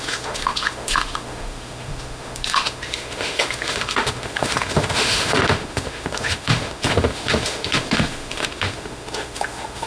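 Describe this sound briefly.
A husky eating minced meat from a bowl on the floor.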